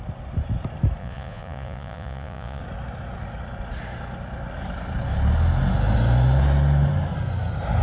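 Semi tractor-trailer garbage hauler pulling out and driving past, its diesel engine getting much louder from about halfway through as it comes close. The engine note drops off briefly near the end, then picks up again.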